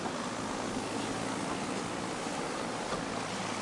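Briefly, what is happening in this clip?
Strong wind of about 20 knots blowing steadily across the boat's deck and over the microphone, a continuous rushing hiss.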